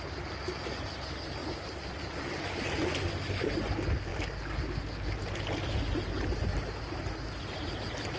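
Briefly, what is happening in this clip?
Sea water splashing and lapping in irregular bursts, over a low steady rumble.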